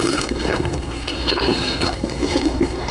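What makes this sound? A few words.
chewing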